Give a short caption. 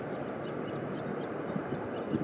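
Steady rushing outdoor background noise.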